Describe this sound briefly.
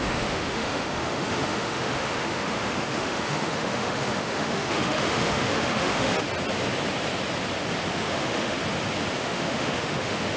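Steady rush of water falling from a waterfall pouring off a cliff.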